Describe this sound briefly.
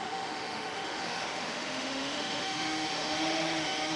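Tree-felling machinery running: an excavator's engine and chainsaws. A steady motor hum shifts up and down in pitch as the revs change, with a wavering high whine above it.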